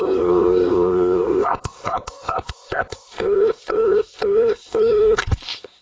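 Telephone line tones from a speaker: a held dial tone, then about eight quick keypad dialing tones at changing pitches, then four evenly spaced beeps about two a second. It ends in a short sweep and cuts off to silence.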